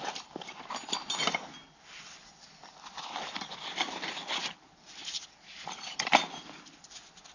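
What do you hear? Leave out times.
Rustling and crinkling of a nylon pouch being rummaged through by hand, with small clicks of plastic gear.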